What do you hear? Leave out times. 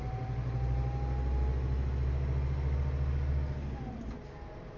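Scania Citywide Interurban bus's diesel engine and drivetrain heard from inside the bus as it pulls away and gathers speed.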